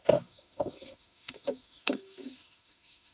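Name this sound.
kitchenware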